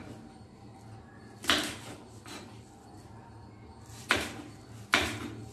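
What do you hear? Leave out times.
A kitchen knife slicing okra on a wooden chopping board.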